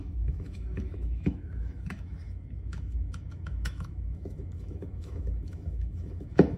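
Light, scattered clicks and taps of a small screwdriver and plastic parts as the scooter's LCD display board is screwed into its plastic handlebar housing, with one sharper knock near the end.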